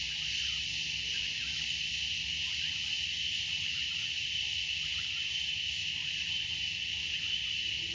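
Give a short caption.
Steady, high-pitched drone of an insect chorus, with a faint low hum beneath it.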